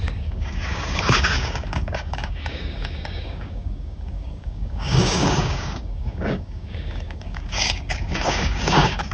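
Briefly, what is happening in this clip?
Pages of a colouring book being turned by hand.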